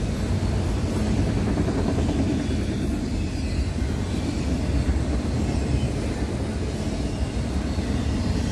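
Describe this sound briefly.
Mixed freight train's cars, autoracks and boxcars, rolling past close by.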